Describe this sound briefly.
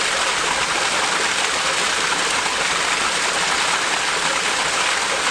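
Steady rush of a small waterfall pouring onto rock.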